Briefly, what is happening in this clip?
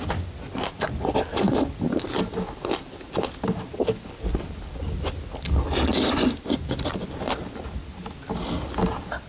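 Wet mouth sounds of raw aloe vera gel being sucked in and chewed: many small sticky clicks and smacks.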